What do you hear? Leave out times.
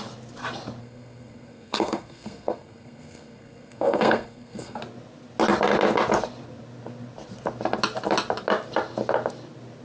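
Handling noise from a pack of 18650 lithium-ion cells and soldering tools on a tabletop: irregular sharp clicks, knocks and clatter, in clusters, over a faint steady hum.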